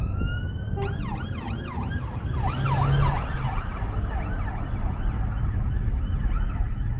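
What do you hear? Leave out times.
Police car siren.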